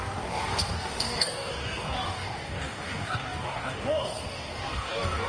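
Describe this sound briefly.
Basketball bouncing on a gym's hardwood floor amid shouting and talking from players and spectators, echoing in the large hall, with a few short high-pitched squeaks.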